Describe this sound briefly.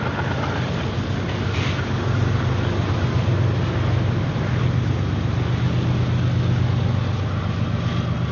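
Diesel locomotive air horn sounding a chord.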